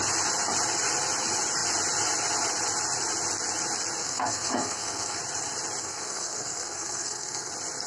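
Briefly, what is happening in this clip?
Chopped onions frying in oil in an aluminium kadai, a steady sizzle with a few sharp knocks of the spatula against the pan.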